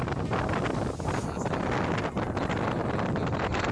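Strong wind buffeting the phone's microphone, a loud, continuous rumbling noise that swells and dips.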